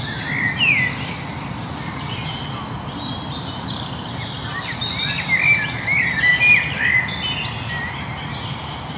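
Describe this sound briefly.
Small birds chirping and calling over a steady low outdoor rumble.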